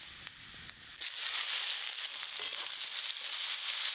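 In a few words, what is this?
frying oil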